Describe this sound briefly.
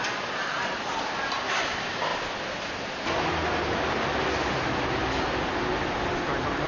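City street traffic with a murmur of distant voices.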